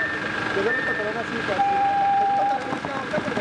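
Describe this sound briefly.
Paintball markers firing in fast strings of shots, a rapid even patter, over shouting voices.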